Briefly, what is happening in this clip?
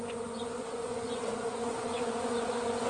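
Many honeybees buzzing in a steady hum.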